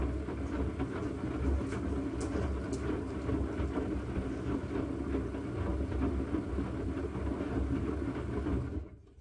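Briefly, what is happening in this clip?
Asko 12605 front-loading washing machine tumbling its drum during a rinse: the motor runs steadily.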